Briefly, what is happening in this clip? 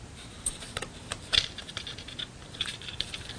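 Cardstock being handled and pressed together: quiet scratching and rustling with scattered small clicks as glued paper tabs are pushed into place against the sides of a paper box.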